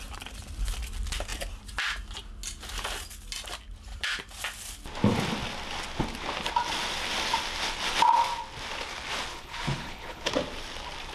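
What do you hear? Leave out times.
A cardboard box being opened.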